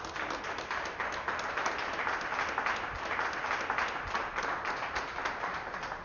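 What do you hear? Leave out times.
A group of people applauding. A few scattered claps come first.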